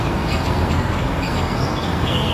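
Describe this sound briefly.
Outdoor ambience of birds calling and chirping.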